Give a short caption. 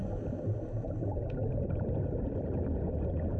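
Muffled underwater noise picked up through a sealed GoPro dive housing: a steady low rumble.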